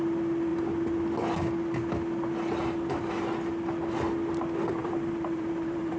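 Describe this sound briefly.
A steady, even hum with a single pitch, under two clusters of sharp clicks and knocks from handling the plastic ring-light stand and its remote.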